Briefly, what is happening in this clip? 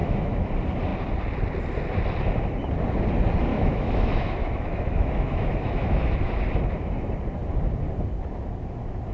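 Wind buffeting an action camera's microphone during a tandem paraglider flight: a loud, steady rushing roar that swells and eases.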